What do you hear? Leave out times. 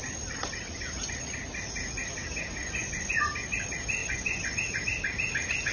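Steady high-pitched drone of insects such as crickets or cicadas.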